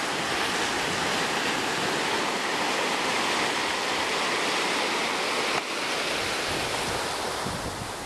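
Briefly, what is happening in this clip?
Surf breaking and washing over a sandy beach in a steady loud rush, with wind buffeting the microphone.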